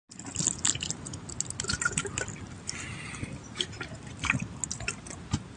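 Dry straw and fallen leaves crackling and rustling under a kneeling and shifting person, in irregular small clicks.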